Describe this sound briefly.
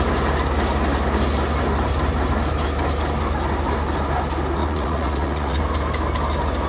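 Heavy earthmoving machinery, a bulldozer's diesel engine running steadily as a low drone.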